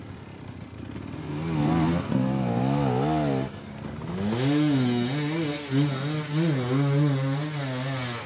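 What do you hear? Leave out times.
Dirt bike engine revved up and let off again and again as the bike is worked up steep, slick ground, each rev rising and falling in pitch.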